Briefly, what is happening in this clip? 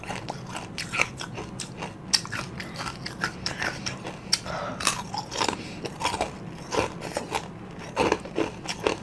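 Close-miked crunching and biting of frozen food: dense, sharp cracks of teeth through chunks of ice with frozen fruit inside.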